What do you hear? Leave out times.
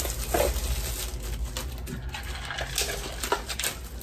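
Instant ramen cups and plastic zip bags being handled on a kitchen counter: scattered light knocks and clicks with crinkling, over a low steady hum.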